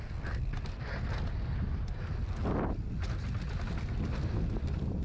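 Wind buffeting the microphone of a camera on a mountain bike descending a dirt trail at speed, with the tyres running over dusty dirt and short clicks and rattles from the bike.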